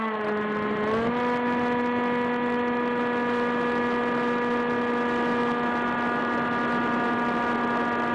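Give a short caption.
RC FPV aircraft's motor and propeller running at a steady pitch, heard close up from the onboard camera.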